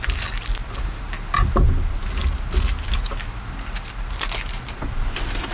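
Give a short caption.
Dry, papery onion skin crackling and rustling as it is peeled off by hand, in several spells, with a few sharp knocks on the wooden cutting board.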